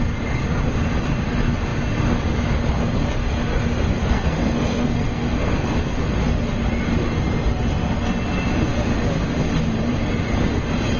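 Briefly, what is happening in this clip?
Intermodal freight train's trailer-carrying flatcars rolling past: a steady rumble of steel wheels on the rails that keeps an even level throughout.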